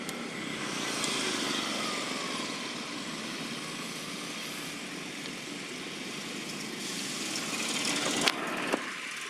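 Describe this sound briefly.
Road traffic, with motorbikes, passing by: a wash of engine and tyre noise that swells and fades several times. A few short sharp clicks.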